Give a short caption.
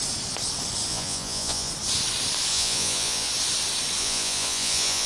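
Steam hissing steadily, its level stepping up and down several times, with a few sharp clicks in between.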